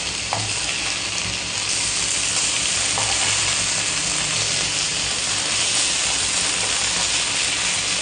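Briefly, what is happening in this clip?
Masala-coated seer fish (vanjaram) steaks sizzling steadily on a hot tawa.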